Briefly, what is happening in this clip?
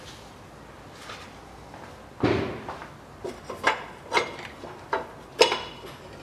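Metal clinks, scrapes and knocks of an exhaust front pipe being fitted to its flange studs and nuts started by hand.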